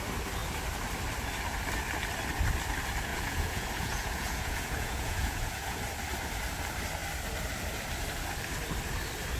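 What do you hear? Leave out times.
Steady outdoor background noise with a low rumble and hiss.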